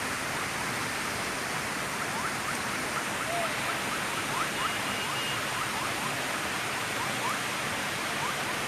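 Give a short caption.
Steady heavy rain, an even hiss.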